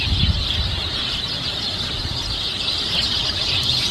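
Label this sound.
birds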